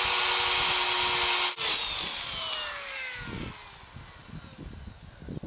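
Corded electric drill spinning a sanding drum against a Lexan (polycarbonate) sheet, grinding a shallow recess, with a loud steady whine. About two seconds in the sound cuts, and then the drill's whine falls steadily as it spins down.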